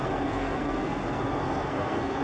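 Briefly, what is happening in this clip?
A boat engine running steadily: an even drone with a low hum that does not change.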